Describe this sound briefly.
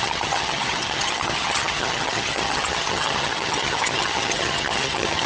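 Two dogs eating from wooden bowls right at the microphone: irregular chewing and lapping, with quick clicks of teeth and tongue against the food over a steady hiss.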